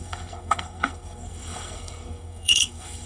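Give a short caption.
Scattered light clicks and knocks of plastic and metal chainsaw parts and small tools being handled on a workbench during a teardown.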